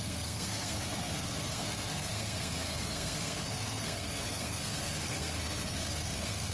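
Steady hum and hiss at the stove while onion, celery and carrots sauté in a stainless steel pot, with no clear crackle standing out.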